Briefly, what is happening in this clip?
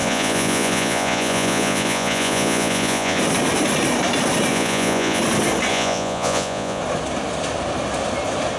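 Passenger coaches of an express train rushing past at speed: a loud rush of wheels and air with a regular clatter of wheels over rail joints.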